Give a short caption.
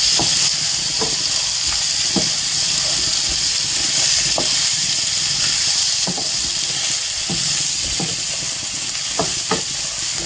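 Chicken seekh kebabs, onions and tomatoes sizzling in a non-stick frying pan while a wooden spatula stirs them, with scattered scrapes and taps.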